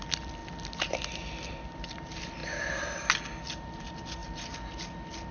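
Gloopy pink slime with shaving cream worked in, squeezed and pulled between a child's hands: faint, irregular sticky clicks and squelches.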